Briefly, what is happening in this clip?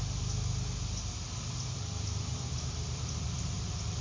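Steady low mechanical rumble, like an engine or machine running.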